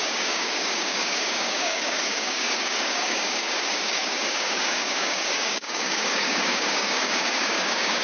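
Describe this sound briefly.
Heavy rain pouring down.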